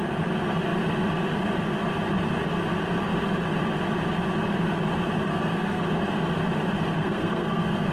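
Black plastic electric kettle with its water at a rolling boil, bubbling with a steady, unchanging low rumble.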